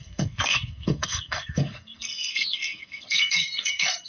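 A few knocks and clinks of cookware in the first two seconds, then a bird chirping: a run of short, high, arching notes, several a second.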